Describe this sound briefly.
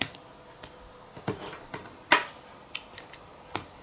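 Plastic K'nex rods and connectors clicking and snapping together as a model is assembled by hand: scattered sharp clicks at irregular intervals.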